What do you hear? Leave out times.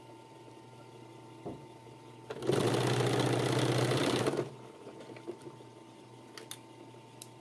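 Puritan three-needle industrial sewing machine.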